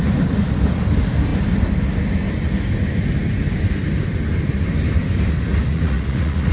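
Freight cars (covered hoppers and autoracks) rolling past at close range: a steady low rumble of steel wheels on the rails.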